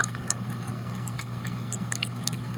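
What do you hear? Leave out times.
A cat chewing and licking soft chunks of roasted chicken from a bowl: faint, irregular wet clicks and smacks, over a steady low hum.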